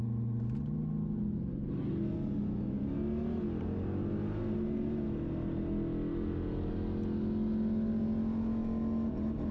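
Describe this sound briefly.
Tuned Dodge Challenger R/T's 5.7-litre Hemi V8, heard from inside the cabin, running at a steady pitch while the car waits at the starting line.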